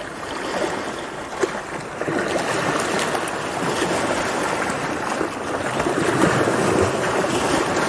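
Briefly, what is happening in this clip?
Ocean surf.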